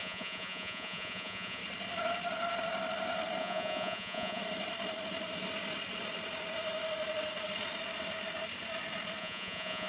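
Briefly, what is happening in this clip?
Bandsaw running steadily, with a louder, steady tone added while the blade cuts through a thick wooden board.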